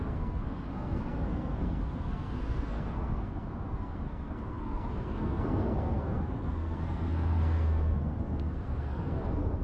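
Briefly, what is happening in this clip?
City street traffic: motor vehicles running and passing with a steady low engine rumble.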